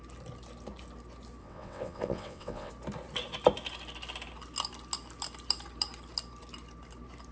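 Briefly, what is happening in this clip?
Wire whisk stirring a thick paste of spices and olive oil in a glass bowl, with scattered light clinks and scrapes of metal on glass.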